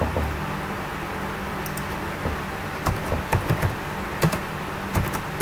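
Typing on a computer keyboard: keystrokes in short irregular clusters over a steady low hum.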